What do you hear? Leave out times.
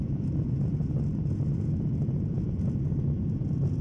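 Steady drone of a jet airliner's engines and rushing air, heard inside the cabin from a seat over the wing during the climb after takeoff, with a strong low hum.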